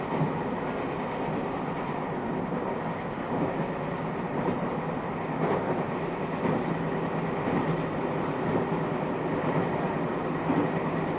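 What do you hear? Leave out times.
Inside a JR West 221 series electric multiple unit's motor car (KuMoHa 221-70) running along the line: a steady rumble of wheels on rail with a faint, even hum from the traction motors and gears, and a few scattered clacks.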